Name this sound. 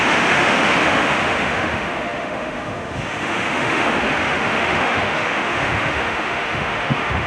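ocean waves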